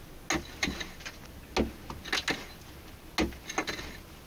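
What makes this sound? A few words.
hand tool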